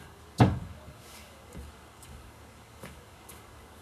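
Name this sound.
power saw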